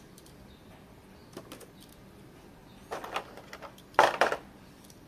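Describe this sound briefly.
Hands handling a boxed collectible figure and its packaging: scattered clusters of small plastic clicks and rustles.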